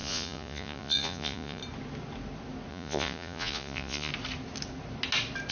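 A few scattered light clicks and taps of small hard objects being handled, over a faint steady hum.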